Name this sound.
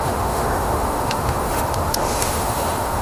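metal clinks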